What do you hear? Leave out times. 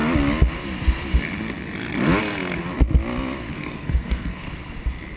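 Dirt bike engine ridden hard around a motocross track, the revs climbing and dropping repeatedly through the turns and straights. Sharp low thumps and buffeting from the helmet-mounted camera run through it.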